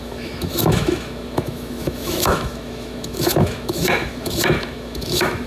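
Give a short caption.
Chef's knife chopping a carrot on a wooden cutting board.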